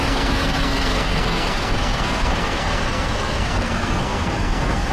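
Steady low rumble of a large road vehicle's engine running, over general street noise.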